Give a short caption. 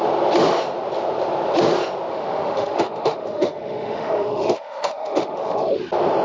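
Electric floor fan running steadily close by, blowing a loud even rush of air.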